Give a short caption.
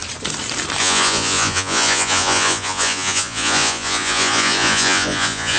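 Packaging being handled by hand: a plastic or paper wrapper crinkling and rustling irregularly, with small knocks against a cardboard box as accessories are unwrapped.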